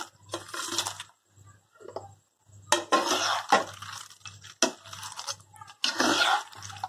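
Fried egg balls dropped into thick gravy in a non-stick pan and stirred in with a metal slotted spoon: wet stirring and scraping in several short bouts, loudest about two and a half and five and a half seconds in.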